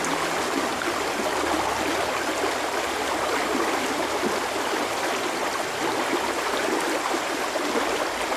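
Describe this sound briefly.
Shallow stream rushing over rocks: a steady, even rush of water.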